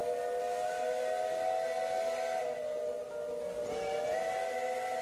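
Steam whistles of a steam roller and traction engine blowing a long held blast, two notes sounding together over a hiss of escaping steam. The notes shift about two and a half seconds in, dip briefly near four seconds, then sound again.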